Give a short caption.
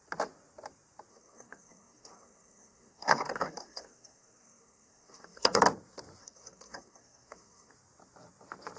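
Hand tools working on a plastic RV roof vent lid: a long run of small irregular clicks and rattles as a nut driver turns screws into the lid and locking pliers grip its metal hinge bar.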